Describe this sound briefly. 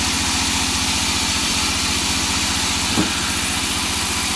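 Large vertical band saw running steadily while a teak log is fed through its blade.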